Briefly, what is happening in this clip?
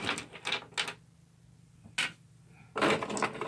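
Small plastic toy accessories clattering and clicking against each other as a hand rummages through a pile of them.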